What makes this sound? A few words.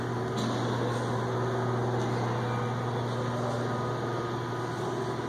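ventilation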